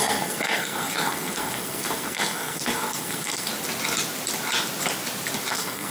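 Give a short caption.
German Shorthaired Pointer chewing a treat.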